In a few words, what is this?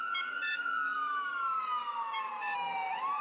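siren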